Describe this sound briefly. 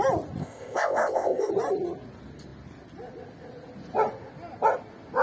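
Dogs vocalising.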